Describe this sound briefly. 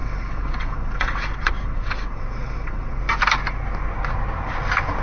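Steady hum of the air-conditioning blower and idling engine inside a 2005 Ford F-150's cab, with a few scattered sharp clicks from the dash as the climate-control knobs are turned.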